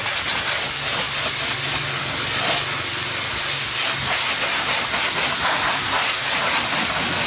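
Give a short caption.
High-pressure washer jet through a 25-degree nozzle hissing steadily as it blasts water onto a motorbike's wheel and underside. The washer's electric motor hums low underneath and runs only while the trigger is held.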